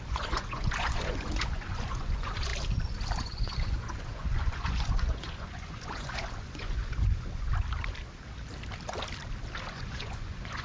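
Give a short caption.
Kayak paddle strokes with water splashing and dripping off the blades, over a low wind rumble on the microphone.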